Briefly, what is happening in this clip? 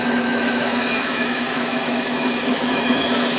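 Bandsaw running with a steady motor hum, its blade cutting through material in a series of passes, the hiss of the cut rising and falling as the work is fed in and eased off.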